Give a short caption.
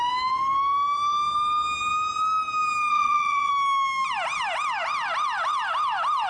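Emergency vehicle siren.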